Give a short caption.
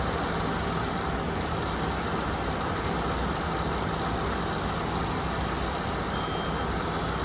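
Fire engine's diesel engine running steadily to drive the pump feeding the hose lines: a constant loud drone with a low hum under a wide hiss.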